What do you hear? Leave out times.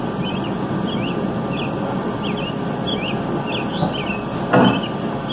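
Outdoor ambience with steady background noise and a small bird chirping over and over, short high chirps at an irregular pace.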